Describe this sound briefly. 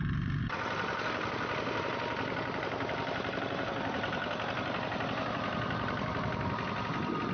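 Single-cylinder diesel engines of Kubota two-wheel walking tractors running as they pull loaded trailers.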